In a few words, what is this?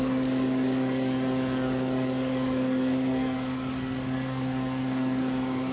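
hum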